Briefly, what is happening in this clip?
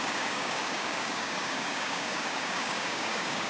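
Steady rush of a river flowing over rocks, an even hiss of moving water.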